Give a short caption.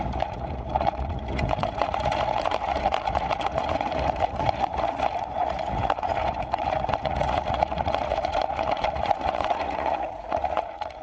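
Off-road bike riding fast down a rocky dirt trail: a steady rush of wind noise and tyre rumble, with constant rattling and clatter as the knobby tyre runs over loose stones.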